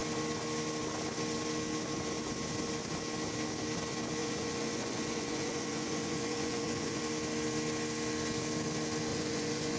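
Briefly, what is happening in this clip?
A motorboat running steadily at speed, heard from on board: a constant engine hum with several steady tones, over the rushing hiss of water spraying off the hull.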